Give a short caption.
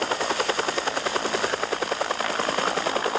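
Bell UH-1 ('Huey')-type two-bladed helicopter flying with an underslung load, its rotor beating in a rapid, even thudding rhythm.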